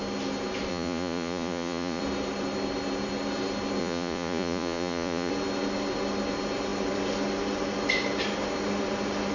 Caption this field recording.
Villeneuve d'Ascq (Nord), Université de Lille, Laboratoire de biochimie, Ambiance